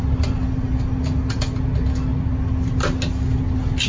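Small scattered clicks and scrapes of a white wire and a screwdriver being worked against the metal terminal screw of a GFCI outlet, with a couple of sharper clicks near the end, over a steady low hum.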